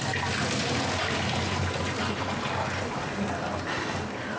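Hot starchy water and boiled rice poured from a steel pot into a wire-mesh strainer in a stainless-steel sink, the water gushing and splashing steadily as the rice is drained.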